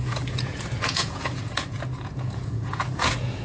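Plastic casing of a Toshiba Portege R930 laptop being pried apart: a handful of sharp clicks as the clips let go, the strongest about a second and a quarter in and near the end, over a low steady hum.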